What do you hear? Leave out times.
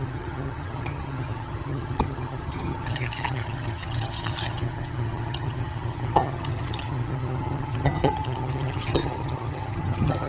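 Hot water poured from a kettle into a ceramic mug over a stainless mesh tea infuser ball, with light clinks of metal and ceramic, over a low steady hum.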